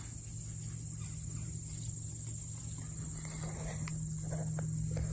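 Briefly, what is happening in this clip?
Steady high insect chorus over a sunny grass pasture.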